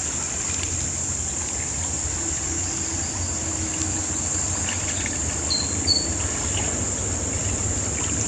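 Steady high insect buzz over the low wash of a flowing creek, with two short high chirps about five and a half seconds in.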